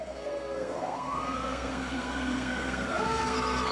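Fire engine siren wailing, its pitch sliding down, then rising and slowly falling again, over a low engine rumble. A second siren begins to rise about three seconds in.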